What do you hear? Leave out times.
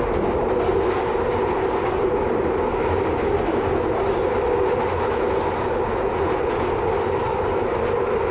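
London Underground Victoria line train heard from inside the carriage while running through the tunnel: a steady, loud rumble and roar of wheels on rail.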